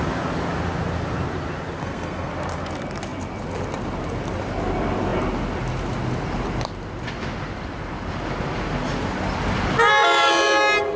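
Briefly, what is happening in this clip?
A diesel-hauled commuter train passing close: a Metro-North F40PH-3C locomotive's engine drone gives way to the coaches' wheels clattering over rail joints, the rumble slowly fading as the train recedes.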